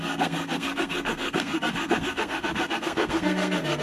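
Hand saw cutting through a dry branch of deadwood, quick even back-and-forth strokes, several a second.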